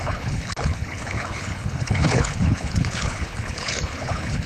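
Wind buffeting the microphone: a low, uneven rumble that comes in gusts.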